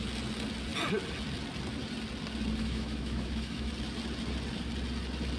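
Steady engine drone and road hiss heard from inside a vehicle driving on a wet road in rain. A brief, sharp louder sound comes about a second in.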